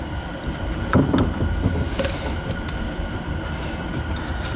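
A few light clicks and knocks of tools and suspension parts being fitted at the front knuckle, about a second in, after two seconds and near the end, over a low steady rumble.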